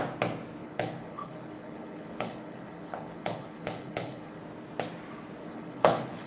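A pen tapping and clicking on a writing board as a word is written: irregular short clicks, a few a second, louder near the start and again near the end, over a faint steady hum.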